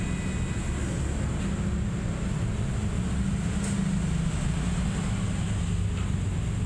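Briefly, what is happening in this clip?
Steady low background rumble with no clear start or stop, of the kind made by distant traffic or a running engine, with faint brief high tones now and then.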